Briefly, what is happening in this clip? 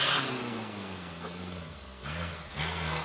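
Off-road trial buggy engines revving hard and repeatedly.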